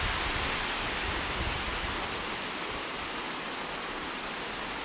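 Steady rush of flowing water from the cascading natural pools, with wind buffeting the microphone in low gusts, strongest near the start.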